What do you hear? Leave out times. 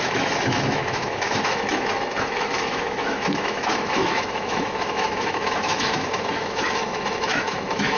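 Bubble machine's small electric motor and fan running steadily, with many irregular sharp clicks over it.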